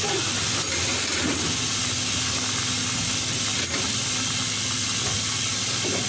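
Steady hiss, with a brief rustling clatter of things being handled about half a second in and a single sharp click a few seconds later.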